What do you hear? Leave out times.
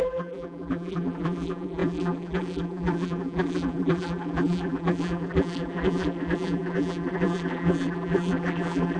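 1910 Minneapolis 22hp steam traction engine running.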